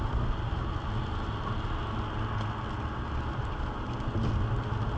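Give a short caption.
Car driving on a wet highway, heard from inside the cabin: steady low road and tyre noise with engine hum.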